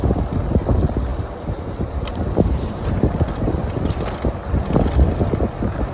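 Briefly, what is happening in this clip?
Wind rushing over the microphone of a bicycle-mounted camera riding along a city street, with rattles and knocks from the bike going over bumps in the road.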